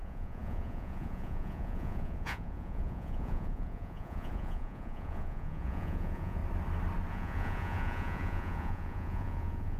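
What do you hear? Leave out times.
Bus diesel engine running steadily in slow stop-go traffic, heard from inside the bus's cab.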